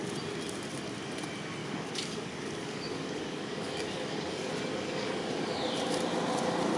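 Outdoor background noise with a few faint clicks and one short, high chirp that falls in pitch about five and a half seconds in.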